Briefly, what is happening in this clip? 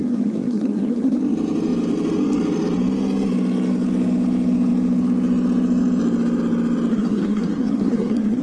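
Large-scale radio-controlled model Sherman tank driving, with a steady engine-like drone that shifts pitch a few times as it manoeuvres.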